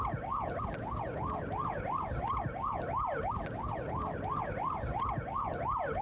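Police car siren on a fast yelp, its pitch sweeping up and down about three times a second without a break.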